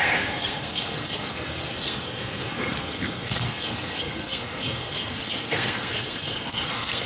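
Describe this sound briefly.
Outdoor nature ambience: a steady high insect drone with faint regular ticking.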